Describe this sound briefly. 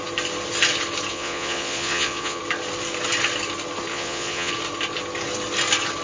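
Electric cement mixer running with a steady motor hum.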